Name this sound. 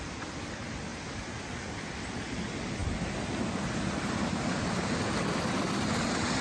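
waterfall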